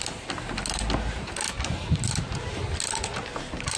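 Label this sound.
ratchet wrench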